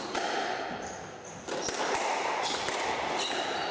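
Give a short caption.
Squash rally.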